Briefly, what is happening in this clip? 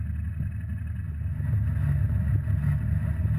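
1995 Kawasaki Vulcan VN800 being ridden, heard from a camera mounted low by the rear wheel.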